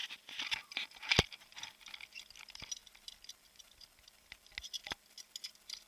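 Crackling rustle and a few sharp knocks from a handheld camera being handled, the loudest knock about a second in.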